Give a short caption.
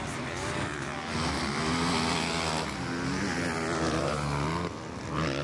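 Motocross dirt bike engines revving, the pitch rising and falling repeatedly as the throttle opens and closes.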